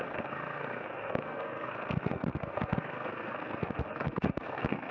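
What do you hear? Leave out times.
Off-road trail motorcycle engine running along a rough dirt track in uneven bursts of throttle, with many sharp pops and knocks.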